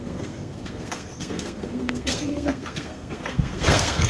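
A bird's low call of a couple of short notes about halfway through, among scattered faint clicks, with a thump near the end.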